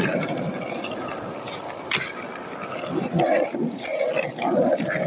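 Skateboard wheels rolling over rough asphalt with an uneven rumble, and one sharp clack of the board about two seconds in.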